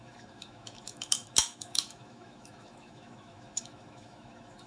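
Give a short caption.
Blue crab shell cracking and snapping between the fingers as the legs are picked apart.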